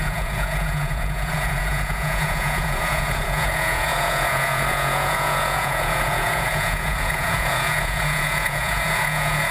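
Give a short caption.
Sand rail dune buggy engine running at speed, mixed with steady wind rush over the open roll cage.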